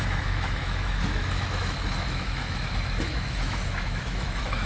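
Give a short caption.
An engine running steadily: a constant low hum and rumble that stays loud and even throughout.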